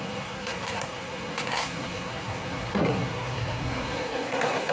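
Metal tools and parts being handled on a stainless steel workbench: a few light clicks and a brief scrape, one sharp ringing metal knock about three seconds in, then a cluster of smaller clinks near the end, over a steady workshop hum.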